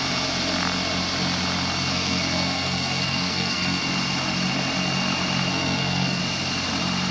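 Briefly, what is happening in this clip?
Twin-turbine medical helicopter running on the pad: a steady high turbine whine over a low, even rotor and engine hum.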